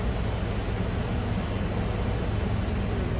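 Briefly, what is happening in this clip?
Steady rushing outdoor noise with a deep low rumble, even throughout, with no distinct events.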